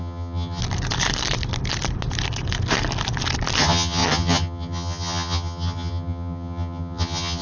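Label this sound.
plastic wrapper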